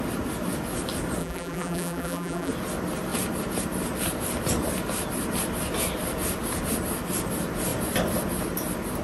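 Kitten wrestling a plush toy, its claws and paws scratching and rubbing against the fabric and the cage floor in a quick run of rasping strokes, about four or five a second, through the middle.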